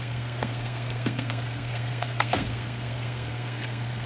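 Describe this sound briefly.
A few light taps and soft clicks as gloved hands press and handle a skin-on sea bass fillet on paper towel, over a steady low hum.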